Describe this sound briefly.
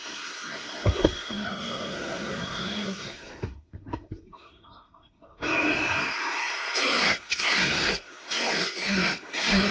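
Mini wood lathe's small motor spinning up, running with a steady whine as the honey dipper turns, with two louder stretches early on.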